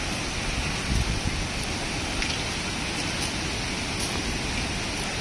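Steady rushing of fast-flowing river water, an even noise with a low rumble beneath it.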